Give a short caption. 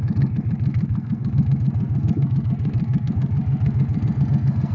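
An engine idling steadily: a low hum with a fast, even pulse.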